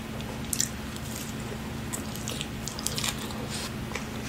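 A person chewing a forkful of animal-style fries, soft fries topped with melted cheese and sauce, with a few faint clicks between chews.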